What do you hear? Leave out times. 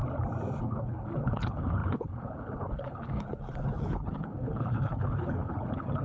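Scuba diver breathing through a regulator underwater, heard through a submerged camera.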